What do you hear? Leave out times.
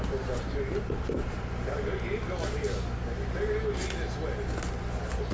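Scattered light clicks and rustles as a cardboard trading-card box is handled.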